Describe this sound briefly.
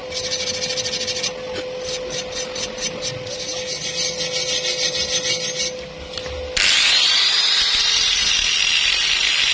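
A steady hum with hiss.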